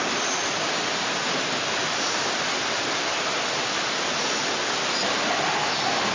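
A steady, loud rushing noise, even and unbroken throughout.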